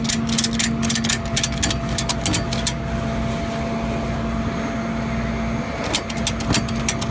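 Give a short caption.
A vehicle engine idling with a steady hum.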